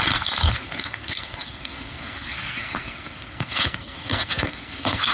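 Baseball trading cards handled and flipped through by hand: short card-stock slides and snaps. There is a cluster of these in the first second, a quiet spell in the middle, and another cluster near the end.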